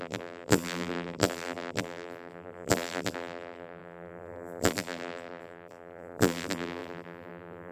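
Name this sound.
firework cake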